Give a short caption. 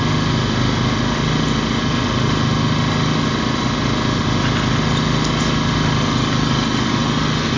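Steady, even drone of an idling engine with a faint regular pulse, unchanging throughout.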